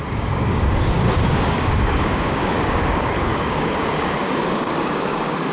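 Wind buffeting an action camera's microphone over open water, a low rumble with a hiss of wind and water, strongest in the first few seconds and easing off after about five.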